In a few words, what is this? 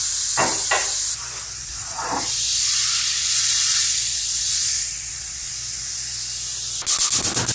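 fizzing baking soda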